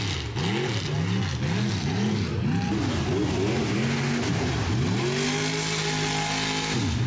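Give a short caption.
Mud bog trucks' engines revving hard at high revs, the pitch swinging sharply down and back up many times.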